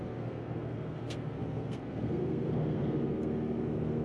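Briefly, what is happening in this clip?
Caterpillar 3406B diesel engine of a Peterbilt 362 cabover truck running under way at road speed, a steady low engine drone.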